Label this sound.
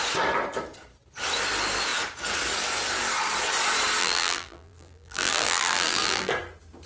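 reciprocating saw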